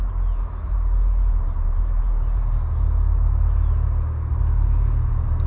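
High, steady insect trill from crickets or similar insects, coming in about half a second in, over a steady low rumble.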